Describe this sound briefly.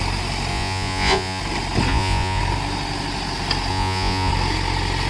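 JCB 3DX backhoe loader's diesel engine running steadily while the backhoe arm digs, the engine note dipping briefly a couple of times.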